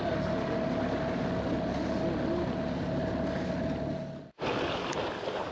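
Small aluminium boat under way: its motor runs with a steady whine over water rushing past the hull and wind on the microphone. About three-quarters of the way through, the sound drops out for an instant; afterwards the water and wind continue without the whine.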